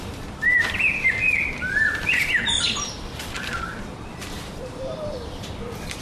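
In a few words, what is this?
cough, bird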